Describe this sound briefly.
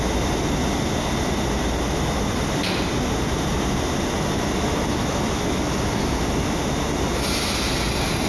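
Izukyu 8000 series electric train standing at the platform with its equipment humming steadily.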